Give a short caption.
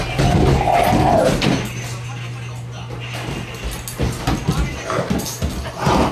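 Several dogs, among them a Rottweiler and an American Akita, playing together with repeated bouts of dog vocalizing and panting.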